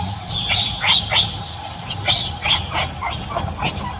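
A run of short, high-pitched animal chirps, several a second and irregular, over a faint steady hum.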